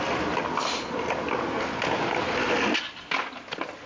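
Skateboard wheels rolling on rough asphalt, growing louder, then cutting off suddenly about three seconds in. Several sharp clacks follow as the board leaves him and hits the pavement in a bail.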